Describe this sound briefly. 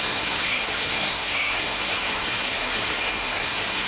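FM receiver hiss from NOAA 19's APT weather-image downlink on 137.1 MHz, with the satellite low on the horizon near loss of signal. Under the steady static runs a thin high tone.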